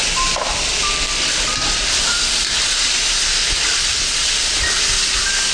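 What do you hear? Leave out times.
Raw chicken pieces sizzling in a hot kadai of fried onion, tomato and ginger-garlic masala as they are tipped in and stirred with a spatula. It is a steady, loud hiss of frying.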